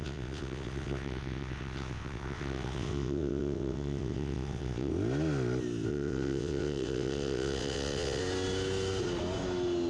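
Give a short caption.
Honda 100 dirt bike's small single-cylinder four-stroke engine being ridden, its pitch rising and falling with the throttle. Several times the revs drop sharply and climb back up.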